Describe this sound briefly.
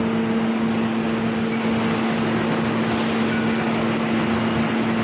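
Steady mechanical hum of a machine shop, one constant low tone with fainter tones above it over an even noise.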